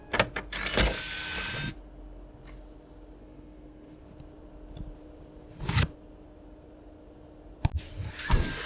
Sound effects > Other mechanisms, engines, machines
Wii U Ejecting/Inserting Disc
This is a recording of me ejecting and inserting a disc into my old Wii U. Listening to it run gives me a lot a good memories, and I think it could sound cool for a robot or something. :D Also the disc I used was Mario Party 10. I know, everyone's "Favorite" :P